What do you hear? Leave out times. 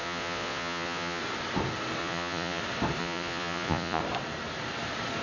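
Sawmill machinery running steadily.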